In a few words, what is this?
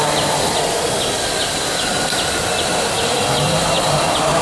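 motor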